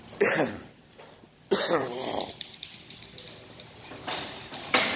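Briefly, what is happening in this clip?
A person coughing.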